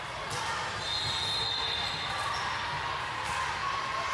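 Gym sounds during a volleyball match: a steady murmur of players and spectators, broken by two sharp hits, one about half a second in and one later. A thin high squeak lasts about half a second in between.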